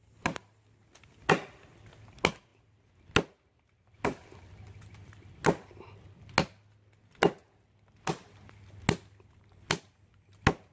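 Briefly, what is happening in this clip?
A Bark River Bravo III knife, a thick convex-ground 3V steel blade, chopping into a fallen tree branch.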